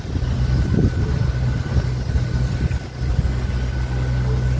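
An engine idling steadily with a low hum, under a light wash of noise.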